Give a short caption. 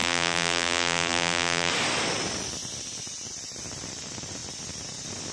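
Compressed air hissing steadily out of the air compressor tank's opened drain cock, letting out the pressure built up to the automatic cut-off.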